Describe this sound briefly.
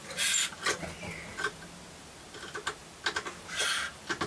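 Small birds, a varied tit and a great tit, at a seed feeder: irregular sharp taps and clicks of beaks and feet on the wooden perch and plastic keys.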